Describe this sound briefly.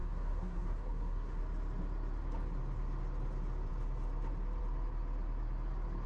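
DT-75 crawler tractor's diesel engine running steadily under load as its bulldozer blade pushes soil, heard from inside the cab.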